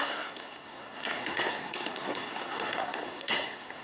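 Handling noise as the camera is tilted down on its mount: a scatter of small clicks and taps over the middle couple of seconds.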